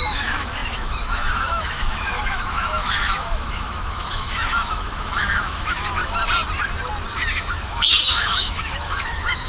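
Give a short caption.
A large flock of birds calling continuously in a dense, overlapping chorus.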